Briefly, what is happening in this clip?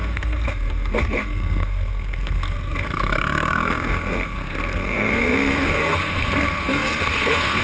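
A motorboat engine running and changing pitch, over a steady wash of wind and water noise.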